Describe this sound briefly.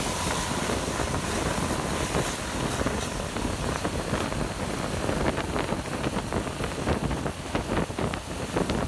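Intercity coach's exhaust running loud as the bus drives ahead, heard from close behind, mixed with wind and road noise and uneven low pulses.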